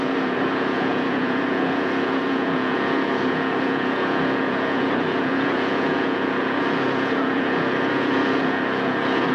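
Outboard motor of a ski boat running steadily at speed under load, towing a water-skier, over the rush of the wake.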